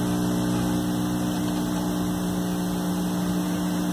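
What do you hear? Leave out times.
Steady low hum from a 1973 Admiral hybrid color TV, heard through the set's own speaker; it is the sign of a power-supply filter capacitor going open.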